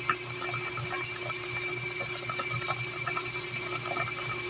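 Pot of chicken simmering in broth: a steady hiss with light scattered pops and a faint steady hum.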